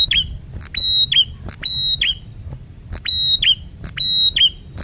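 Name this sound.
songbird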